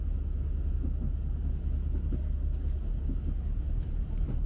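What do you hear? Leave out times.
Tram running on its rails, heard from inside the car at the articulated joint: a loud, steady low rumble of wheels and running gear.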